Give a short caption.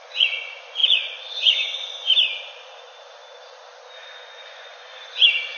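A bird calling.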